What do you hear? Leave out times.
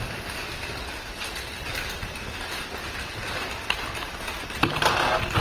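Railway station ambience.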